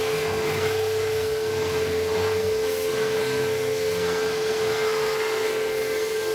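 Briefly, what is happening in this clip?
High-pressure car washer running with a steady hum while its lance sprays onto a foam-covered car body.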